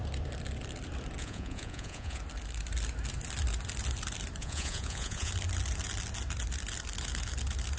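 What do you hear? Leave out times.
Ground fountain firework spraying sparks with a loud steady hiss and dense crackling.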